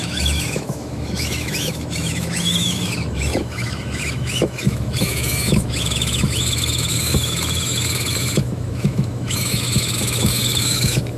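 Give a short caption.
Axial SCX24 1/24-scale RC crawler's small brushed motor and gears whining in stop-and-start stretches as it crawls over rocks, with scattered light clicks.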